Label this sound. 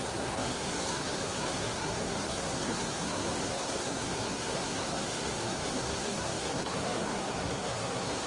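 floodwater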